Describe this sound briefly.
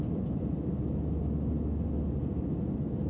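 Jet airliner's engines and rushing airflow heard from inside the passenger cabin in flight: a loud, steady low drone that stays even throughout.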